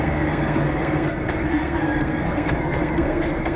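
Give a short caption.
DAF XF 480 truck's PACCAR MX-13 straight-six diesel running steadily under way, a low hum with road noise heard from inside the cab.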